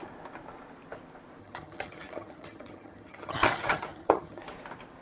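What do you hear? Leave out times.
Clicks, taps and knocks of hands working at a small mini-ITX PC case to pry a part loose.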